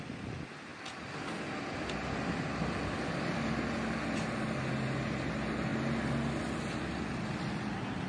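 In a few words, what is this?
truck engine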